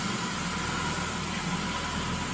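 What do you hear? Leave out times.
Advance SC750 walk-behind floor scrubber running as it cleans the floor: a steady machine drone with a constant whine over a low hum.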